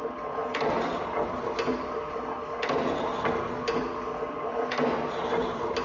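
Motor-driven soap stamping press running with a steady hum, its die punching down about once a second with a sharp clack at each stroke.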